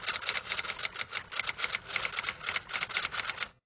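Typewriter keys clacking in a fast, uneven run of about seven strokes a second, stopping suddenly near the end.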